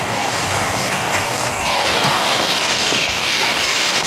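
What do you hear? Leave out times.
Steel spring-tooth harrow dragged through loose crusher-run gravel behind a draft-horse forecart.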